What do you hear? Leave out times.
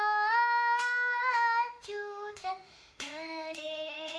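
A young girl singing Carnatic vocal in raga Sankarabharanam, holding long notes with sliding ornaments.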